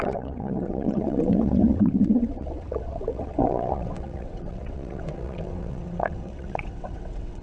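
A splash as the camera plunges underwater, then a rush of bubbles gurgling and churning, heard through the submerged camera. A second swirl of bubbles follows near four seconds, then softer underwater water sounds with a few small clicks.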